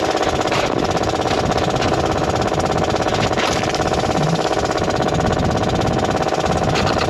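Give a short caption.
An engine running steadily at one pitch, with a few sharp knocks.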